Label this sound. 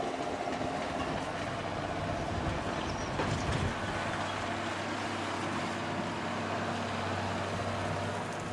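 tractor engine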